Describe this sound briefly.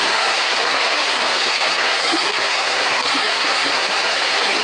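Shallow rocky creek flowing fast through a riffle: a steady, even rushing and splashing of water.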